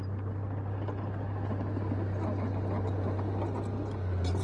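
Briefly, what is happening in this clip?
Bulldozer's diesel engine running hard, a steady low drone that eases off briefly a few times, with scattered metallic clanks over it.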